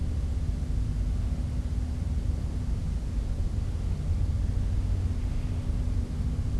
inner yard window, Piazza Cornelia Romana, Trieste, Italy - dreams
9 September, 01:25